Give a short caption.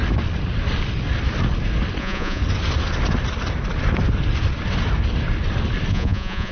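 Mountain bike riding over rough ground, with wind noise on the microphone and the bike rattling and knocking irregularly over bumps.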